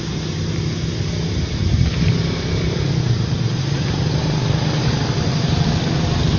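Steady low rumble with a hiss over it, a little louder from about one and a half seconds in.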